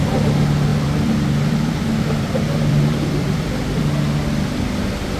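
Steady rush of a tall indoor waterfall, water falling in thin streams down a multi-storey wall into a pool below.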